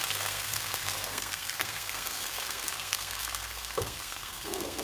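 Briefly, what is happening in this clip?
Tomato purée, pine nuts and chopped vegetables sizzling in hot olive oil in a non-stick frying pan while being stirred with a wooden spoon.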